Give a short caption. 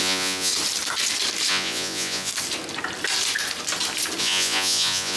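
A litter of four-week-old puppies eating dry kibble from a steel bowl and a plastic bowl: a constant stream of sharp clicks and clinks of food against the bowls.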